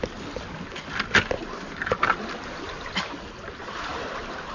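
Low, steady wash of water along the shore, with a few short clicks and rustles from handling a freshly caught striped bass.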